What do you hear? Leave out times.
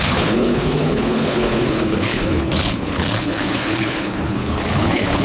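Monster truck engine revving, its pitch rising and falling several times.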